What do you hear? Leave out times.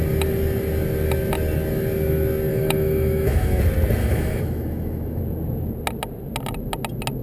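Car driving on a road, heard from inside the cabin: a low rumble of engine and tyres.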